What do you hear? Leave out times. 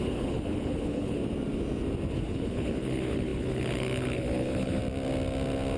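Suzuki DR-Z motorcycle's single-cylinder four-stroke engine run hard on track.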